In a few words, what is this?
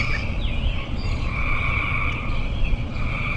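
frogs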